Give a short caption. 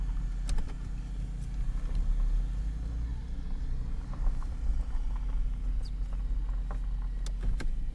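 A vehicle driving slowly on a gravel road.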